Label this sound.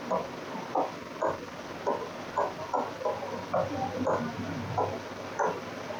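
stylus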